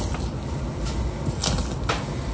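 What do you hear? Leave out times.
Feathered skin being pulled and peeled by hand off a Canada goose's breast meat: a few short, soft rustles and squishy tearing sounds.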